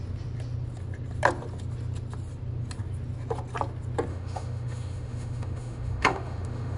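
Sharp clicks and taps of engine parts being handled during reassembly, over a steady low hum. Two louder snaps come about one and a half and six seconds in, with a few lighter ticks in between.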